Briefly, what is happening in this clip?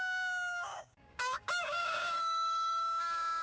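Roosters crowing one after another, a string of loud crows from different birds; the early crows are long, drawn-out calls and the later ones are shorter and come closer together.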